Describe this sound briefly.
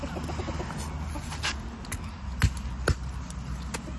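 Chickens clucking, with sharp irregular knocks.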